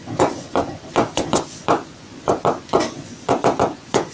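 Sharpie marker tip tapping dots onto paper: a dozen or so short, sharp taps at an uneven pace.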